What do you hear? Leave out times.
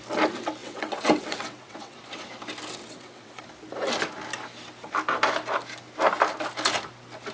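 Power supply cables rustling and scraping as they are pushed through a cable cutout in a PC case, with scattered light clicks.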